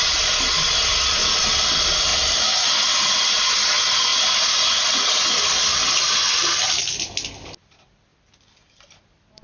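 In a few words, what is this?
water tap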